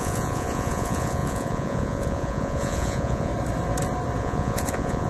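Steady hum and fan noise of a Fisher Scientific Isotemp 1016D refrigerated circulating water bath running, with a few faint light clicks about four to five seconds in.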